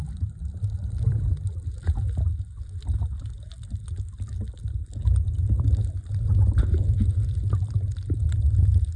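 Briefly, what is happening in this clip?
Muffled low rumble of water moving against an iPhone's microphone held underwater while snorkeling, swelling and fading in level, with scattered faint clicks.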